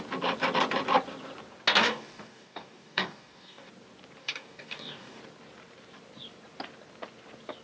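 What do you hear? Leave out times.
Seed drill's mechanism worked by hand.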